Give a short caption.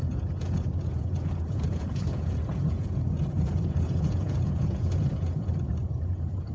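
Inside a car's cabin on a rough dirt road: a steady low rumble of engine and tyres with small rattles and knocks.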